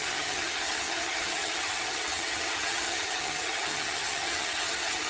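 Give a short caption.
Vacuum cleaner running, its hose nozzle sucking loose static grass fibres off model scenery so that only the glued tufts stay standing.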